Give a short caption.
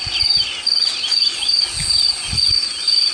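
An insect calling outdoors.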